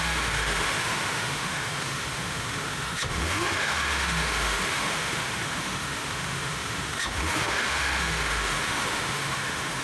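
2004 Ford Freestar's 3.9L V6 engine revved sharply three times, about four seconds apart, falling back to idle between. Each rev starts with a sharp snap and brings a hissing whoosh, the blow-off-valve-like "psht" on rapid acceleration that others link to a clogged catalytic converter.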